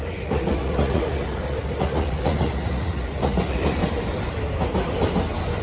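Twelve-car JR West 225-series and 223-series electric train moving along a station platform: a steady rumble with a run of wheel clacks over the rail joints.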